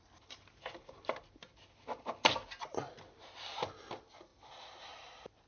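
Kair K-HRV150 heat-recovery fan unit's housing scraping, knocking and clicking against its wall-mounted back panel as it is pushed on by hand, with a sharper click about two and a half seconds in. A steady rubbing scrape follows and stops suddenly near the end as the unit seats.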